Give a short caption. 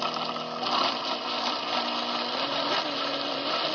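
Vitamix blender with a stainless steel container, blending hot coffee and cacao butter into an emulsion. The motor starts abruptly and runs steadily, with a tone in its sound that wavers.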